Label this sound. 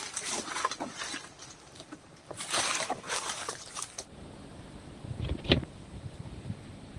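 footsteps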